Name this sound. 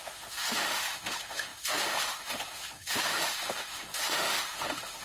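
water splashing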